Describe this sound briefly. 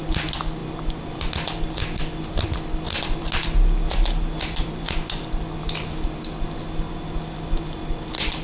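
Scissors snipping again and again through a mesh squishy stress ball, each cut a sharp click.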